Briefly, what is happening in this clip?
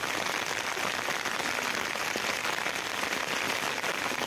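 Steady rain falling on wet ground.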